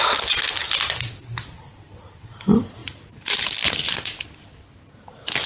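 Clear plastic packets crinkling as they are handled and shuffled, in three bursts: one at the start, one around three and a half seconds in and one at the end.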